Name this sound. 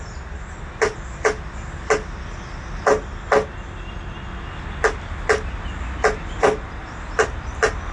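woodpecker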